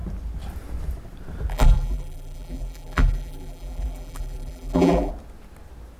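Knocks and thumps of a laptop being handled on a wooden lectern, picked up through the lectern microphone: a sharp knock about two seconds in is the loudest, another comes about a second later, and a short rustle follows near five seconds.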